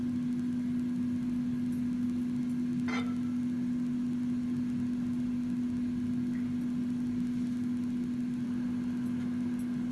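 A steady low hum at one pitch, with a faint haze under it and a couple of light clicks as a spoon pushes melting butter around a nonstick tawa.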